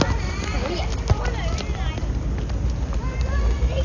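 Scattered calls and shouts from children and adults across an outdoor football court, with running footsteps and a few sharp knocks. A steady low rumble sits underneath.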